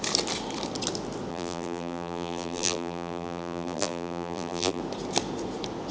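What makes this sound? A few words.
booster pack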